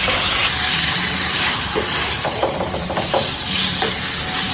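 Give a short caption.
Marinated boneless chicken pieces sizzling as they fry in hot oil in a nonstick pan, stirred and turned with a slotted spatula that clicks and scrapes against the pan now and then.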